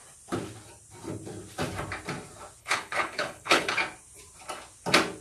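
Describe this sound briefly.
Irregular clicks, knocks and light rattles of hands working metal fittings and wiring in a WWII Jeep's engine bay, disconnecting the headlight and blackout-light connections.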